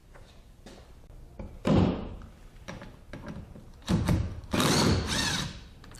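Tools and a steel cam phaser being handled on a workbench: a sharp thud about two seconds in, then metallic clattering in the last two seconds as a socket is picked up and set on one of the phaser's cover bolts.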